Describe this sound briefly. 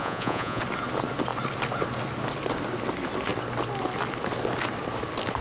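Footsteps of a person walking, picked up by a handheld camcorder's built-in microphone: irregular small clicks and scuffs over a faint steady low hum.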